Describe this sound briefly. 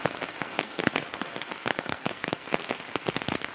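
Steady rain falling on a river surface and gravel bank: a dense, even hiss of many small drop hits.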